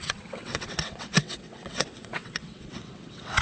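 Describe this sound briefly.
A motor vehicle passes.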